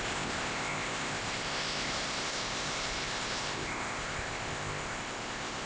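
River water rushing steadily, an even hiss of flowing water, with a thin, high steady tone running over it that shifts near the end.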